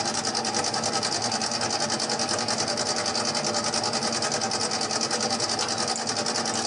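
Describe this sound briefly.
Bench-top mini lathe running steadily with a fast, even mechanical rattle.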